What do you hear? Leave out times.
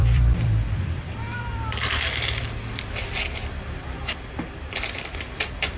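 Dry cat kibble rattling and clicking into a plastic bowl.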